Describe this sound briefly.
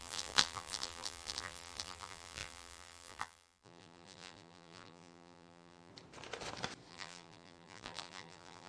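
Crinkling and rustling of packaging: a small brown paper bag being handled.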